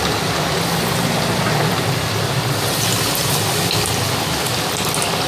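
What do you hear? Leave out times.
Flour-coated chicken strips deep-frying in hot oil in a karahi: a steady sizzle with many small pops and crackles.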